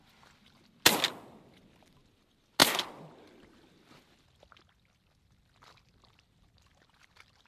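Two shotgun shots at ducks in flight, about two seconds apart, each trailing off over about a second.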